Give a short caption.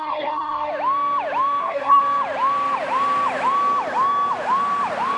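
Fire truck sirens. First a slow wail over a diesel engine.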